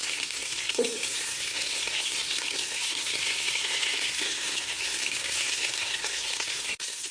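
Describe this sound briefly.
Frogs frying and sizzling in oil in a metal pot while a wooden spatula stirs them, with a few sharp clicks of the spatula against the pot.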